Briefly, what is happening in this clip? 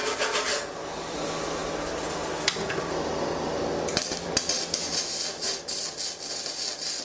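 A hammer striking a steel square tube in a string of sharp metal knocks.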